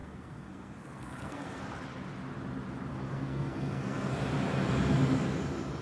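A road vehicle passing by: engine hum and tyre noise swell gradually to a peak about four and a half seconds in, then fade away.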